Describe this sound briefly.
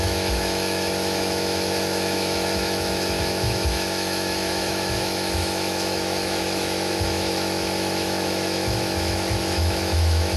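Air compressor motor running steadily throughout, with a pneumatic nail gun firing four sharp shots.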